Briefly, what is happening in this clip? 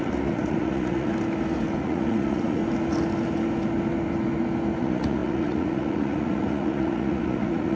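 Rear-loading garbage truck running steadily at the curb, its engine giving a constant, even hum.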